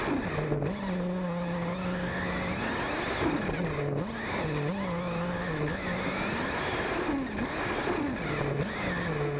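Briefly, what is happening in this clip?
Engine of a Kyosho Inferno MP5 nitro RC buggy, heard from a camera mounted on the car. It revs up and drops back again and again while driving, with steady tyre and ground noise underneath.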